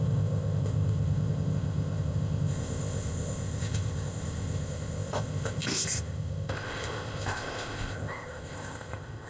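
A steady mechanical hum, like a fan or appliance running in a small room, with a faint wavering tone over it. About five and a half seconds in there is a sharp knock. Soon after, the hum gives way to a rougher background noise with a few small knocks.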